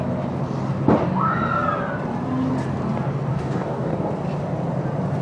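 A steady low hum runs throughout. A single sharp knock comes about a second in, followed by a short, faint call that rises and falls.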